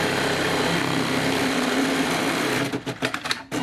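Computer-controlled pattern sewing machine stitching leather held in a moving clamp frame, running fast and steadily. It stops about three seconds in, followed by a few clicks and a short high beep near the end.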